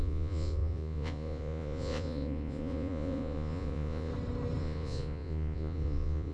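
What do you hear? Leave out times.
Tractor engine running, its pitch dipping and rising again as the revs change, with a few sharp clicks over it.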